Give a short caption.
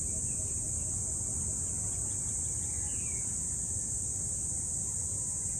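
A steady, high-pitched drone of an insect chorus.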